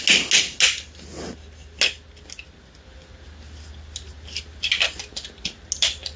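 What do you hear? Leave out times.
Hard plastic parts of Transformers Studio Series figures clicking and snapping as they are handled and fitted together.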